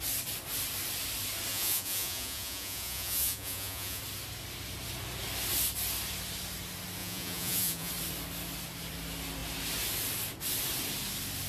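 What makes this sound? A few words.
sandpaper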